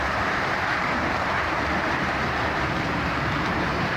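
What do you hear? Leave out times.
OO gauge model trains running over the layout's track and pointwork, a steady whir of small electric motors and running wheels.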